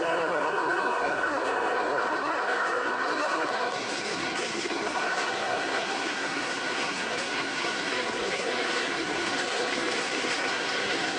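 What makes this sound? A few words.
freight train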